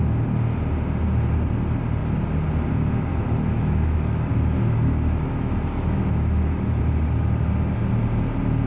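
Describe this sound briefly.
A motorboat's engine running steadily at cruising speed, with the rush of water from the wake along the hull.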